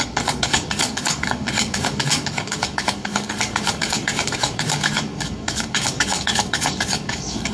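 A deck of tarot cards shuffled by hand: a fast, irregular run of crisp card clicks that stops shortly before the end.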